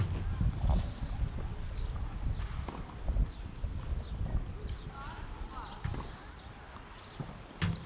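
Outdoor ambience dominated by wind buffeting the microphone, an uneven low rumble that eases in the second half. Voices sound in the background, with a few short high chirps.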